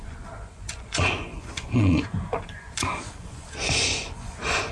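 A few light clicks of plastic fuse beads being set onto a plastic pegboard, among heavy breaths; the loudest sound is a short low breath about two seconds in.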